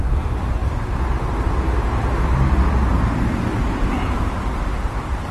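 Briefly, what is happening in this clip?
Outdoor background noise.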